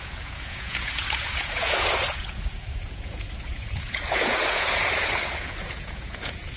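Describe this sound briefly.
Small waves washing up a beach of smooth round mongdol pebbles and drawing back, the stones rolling and rattling in the backwash.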